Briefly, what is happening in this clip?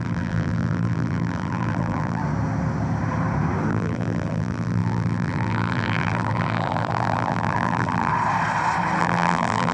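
Drift cars' engines revving hard.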